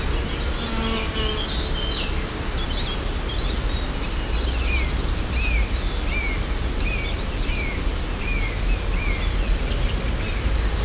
Route Du Capitani, Monferran-Savès, France - lockdown 1 km - noon - angelus rings
recorded during first lockdown, in the field between National 124 and the village (1km from the church was the limit authorized). Zoom H6 capsule xy
2 April 2020, ~12:00